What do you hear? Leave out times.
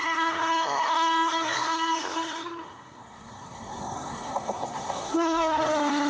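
Passenger train passing, its wheels running steadily on the rails.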